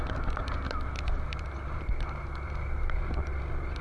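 A boat's engine running steadily in rough sea and strong wind. Many sharp, irregular clicks and knocks sound over the engine's hum.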